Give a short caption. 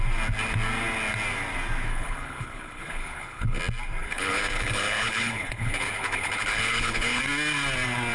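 Dirt bike engine being ridden hard, its pitch repeatedly rising as it revs up and dropping off between gear changes, with a few sharp thumps along the way.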